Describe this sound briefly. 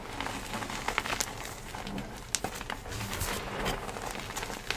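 Crumbled blocks of fresh gym chalk crushed and squeezed in bare hands: a dense, irregular crunching and crackling, with many small sharp snaps, as the chalk breaks down into powder.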